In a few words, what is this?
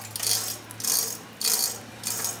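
mechanism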